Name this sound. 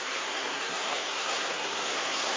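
ocean waves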